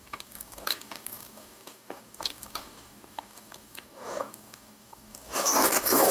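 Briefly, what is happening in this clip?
A person eating sauced fried chicken and black-bean instant noodles close to the microphone.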